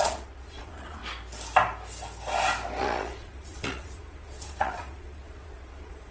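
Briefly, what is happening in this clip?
Artificial pine branches rustling and crackling as they are handled and pushed into a candle ring, in scattered short bursts with a few sharper snaps.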